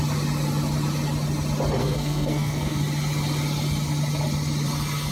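Pot of water boiling on a kitchen stove: a steady low hum with an even hiss, and one brief louder sound about one and a half seconds in.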